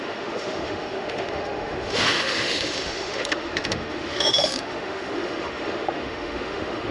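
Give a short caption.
River water running steadily past the bank.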